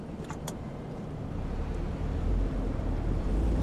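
A car's low engine and road rumble, swelling from about one and a half seconds in and staying loud; two faint light clicks about half a second in.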